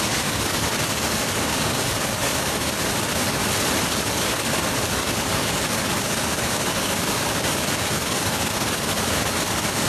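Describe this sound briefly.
Two waterfalls pouring into a plunge pool: a steady rush of falling water.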